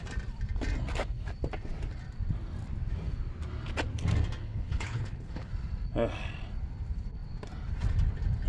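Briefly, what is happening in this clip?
Scattered clicks, knocks and rattles from an adult tricycle's metal frame and wire baskets as it is lifted and turned by hand.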